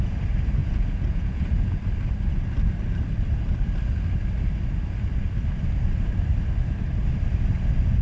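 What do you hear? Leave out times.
Dirt bike being ridden on a gravel road: a steady, unchanging low rumble of engine and wind buffeting on the bike-mounted camera's microphone.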